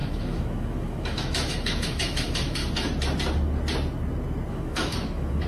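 A rapid run of sharp plastic taps, about five a second, then a few single taps near the end, over a steady low hum: a cat's paws batting at the casing of a wall-mounted air conditioner.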